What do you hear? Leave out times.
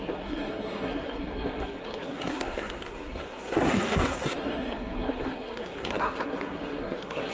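Shimano Sephia spinning reel being wound, its mechanism ticking and whirring over the steady rush of river water.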